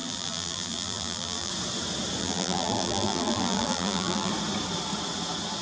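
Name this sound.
ambience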